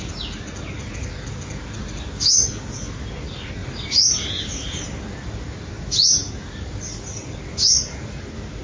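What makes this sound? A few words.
bird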